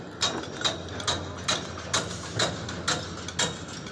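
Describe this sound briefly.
Hammering on steel.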